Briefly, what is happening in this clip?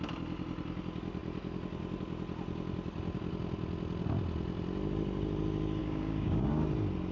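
BMW S1000RR's inline-four engine idling steadily just after start-up.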